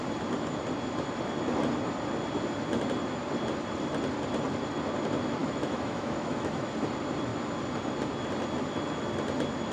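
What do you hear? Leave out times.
JR East 701 series electric train running on the line between stations, heard inside its driving motor car: a steady rumble of wheels on rail with a faint, steady high whine over it.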